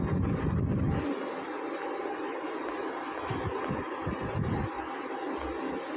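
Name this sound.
wind noise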